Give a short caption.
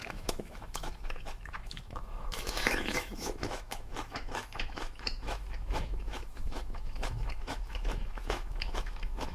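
Close-miked crunching and chewing of a whole raw cucumber, a steady run of crisp, wet bites and mouth sounds.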